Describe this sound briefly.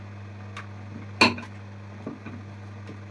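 Puris frying in hot oil in a kadhai.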